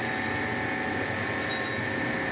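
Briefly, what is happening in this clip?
Milling machine running.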